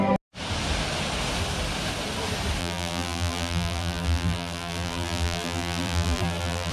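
Steady rush of water falling from artificial theme-park waterfalls cascading down rock faces. It sets in after a brief cut less than half a second in.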